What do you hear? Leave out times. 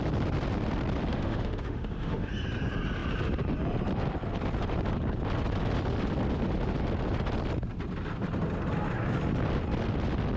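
Roller coaster train of an RMC Topper Track wooden coaster running at speed through its course: a steady rush of wind over the front-seat microphone over the deep rumble of the wheels on the track.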